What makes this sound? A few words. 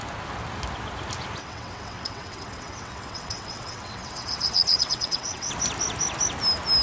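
bird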